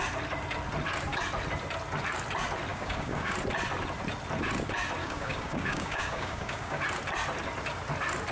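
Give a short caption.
1909 International Harvester Victor horizontal single-cylinder stationary gas engine running.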